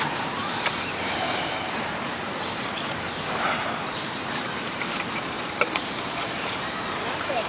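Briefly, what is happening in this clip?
Steady outdoor background hiss with faint, distant voices calling out a few times.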